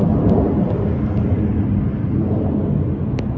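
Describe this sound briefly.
Steady low rumble of a distant jet airliner's engines, with a few faint clicks.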